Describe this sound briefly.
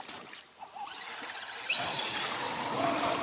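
Electric motors and gearing of RC scale crawler trucks whining, rising and falling in pitch with the throttle, as they churn through a muddy water hole with water splashing.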